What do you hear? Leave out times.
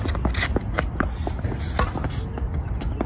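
Tennis balls struck by racquets and bouncing on an outdoor hard court during a baseline rally.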